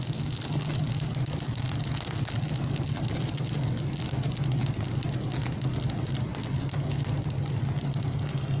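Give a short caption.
Burning heap of dry grass and brush crackling, with a constant stream of small sharp pops and snaps over a steady low hum.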